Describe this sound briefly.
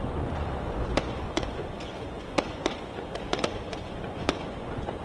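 Distant gunshots: about ten sharp cracks fired at irregular intervals, some in quick pairs, over a steady low rumble of background noise.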